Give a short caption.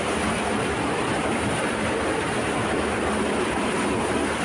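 Cave waterfall pouring down a rock channel into a pool: a loud, steady rush of falling water.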